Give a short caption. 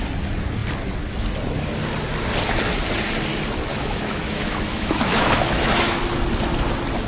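Small sea waves lapping and washing over a rocky shoreline, with wind buffeting the microphone.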